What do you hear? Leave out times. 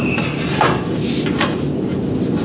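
Irregular metallic clinks and knocks as bolts and nuts are taken off and refitted on a small steel trailer frame, over a steady low background noise.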